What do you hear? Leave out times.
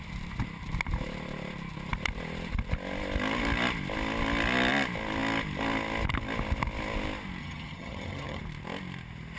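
Honda CRF250 dirt bike's single-cylinder four-stroke engine revving hard, its pitch rising and falling several times as the rider accelerates and shifts on the track. Frequent knocks and clatter run through it from the bike over the rough ground.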